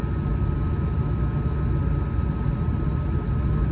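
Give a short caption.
Steady cabin noise of an Airbus A220-100 airliner: its Pratt & Whitney PW1500G geared turbofans and airflow make a deep, even rumble with a thin steady high tone on top.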